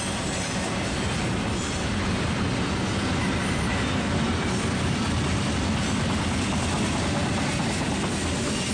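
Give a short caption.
Double-stack intermodal container well cars rolling steadily past: a continuous rumble and clatter of steel wheels on rail.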